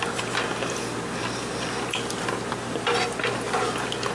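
A spoon stirring a thin dipping sauce in a plastic container, with scattered light clicks and taps of the spoon against the container's side as a splash of water is mixed in.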